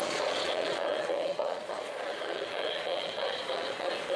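O-gauge three-rail model train running past: a steady rolling rumble of wheels on track and electric motor.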